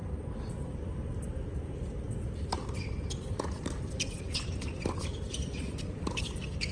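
Tennis ball struck back and forth by racquets in a doubles rally on a hard court: sharp pops about a second apart, beginning about two and a half seconds in. Between the shots, sneakers squeak on the court.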